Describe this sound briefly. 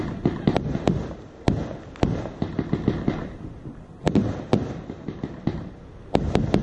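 Aerial fireworks going off in rapid succession, a dense stream of sharp bangs from bursting shells.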